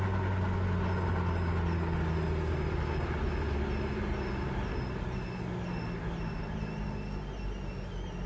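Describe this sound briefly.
2004 VW Passat 1.9 PD TDI diesel running on the move, heard from inside the cabin with the windows down.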